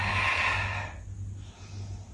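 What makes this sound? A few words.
breathing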